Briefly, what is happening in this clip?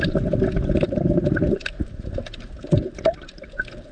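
Muffled rushing and gurgling of water picked up by a submerged camera, with many scattered clicks and crackles.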